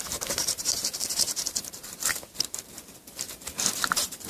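Knife tip cutting around and lifting out a walleye cheek: faint crackly clicks and scrapes of the blade through the fish's skin and flesh, bunching about a second in and again near the end.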